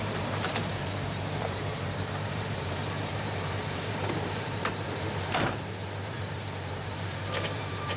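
A car engine idling steadily under a few light clicks, and a car door slamming shut a little before five and a half seconds in.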